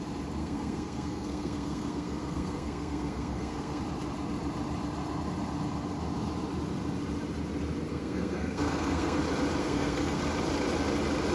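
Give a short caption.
A tractor's diesel engine running steadily.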